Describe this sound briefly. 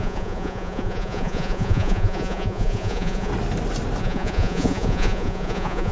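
Mercedes Sprinter's 3.0-litre diesel engine running smoothly as the van drives off, heard from inside the cab. It is no longer misfiring now that the faulty fuel injectors have been replaced.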